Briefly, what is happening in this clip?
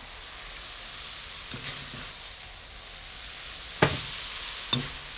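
Rice vermicelli and water mimosa sizzling in a hot steel wok as they are stir-fried, with the metal spatula scraping and knocking against the wok.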